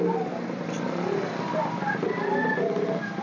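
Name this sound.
vehicle horn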